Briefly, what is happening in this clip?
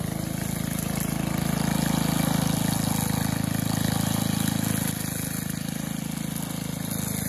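Cub Cadet WST 100 wheeled string trimmer's 140cc single-cylinder engine running steadily while trimming.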